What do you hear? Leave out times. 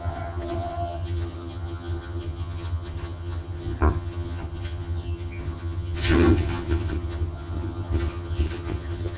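Rats scurrying and pattering about on a tiled floor around glass jars, with faint short calls now and then.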